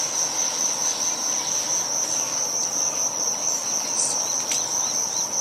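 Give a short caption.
A continuous high-pitched insect trill over a steady low background noise.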